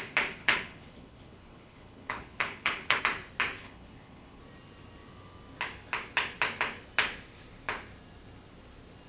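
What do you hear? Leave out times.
Chalk writing on a chalkboard.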